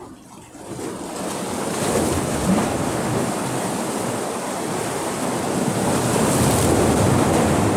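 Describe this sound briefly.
Rough sea.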